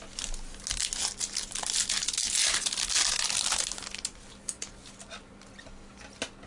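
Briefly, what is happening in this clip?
Foil baseball-card pack wrappers crinkling and tearing as they are handled and torn open.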